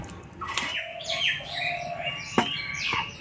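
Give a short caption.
Birds chirping: a run of short, repeated calls, some falling in pitch.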